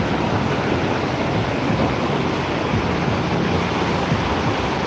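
Muddy floodwater pouring across a road in a steady rush.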